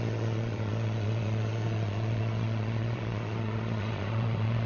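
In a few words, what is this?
combine engine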